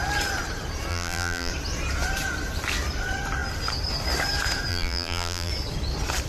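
Birds calling: a short arched call repeated about five times, roughly once a second, with a quick run of thin, high chirps about four to six seconds in. Scattered faint clicks sound under the calls.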